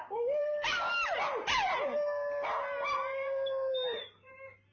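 Pug cross-breed dog howling: one long, steady, held note of about four seconds, with sharper falling yelps over it in the first two seconds, then a couple of short whines after the howl stops.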